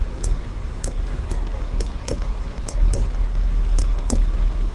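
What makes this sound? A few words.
computer mouse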